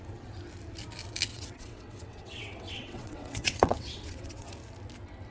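Metal potato masher squashing boiled potatoes in a stainless steel bowl, with a few sharp clinks of the masher against the bowl; the loudest clinks come about two-thirds of the way through.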